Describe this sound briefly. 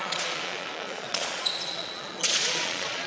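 Basque pelota rally in a frontón.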